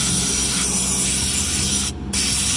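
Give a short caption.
Compressed-air blow gun hissing as it blasts dust out of a dirty electric motor's housing and windings.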